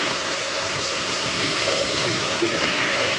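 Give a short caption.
Arc welding on steel beams: a steady crackling, frying hiss from the welding arc, with a few slightly louder bursts.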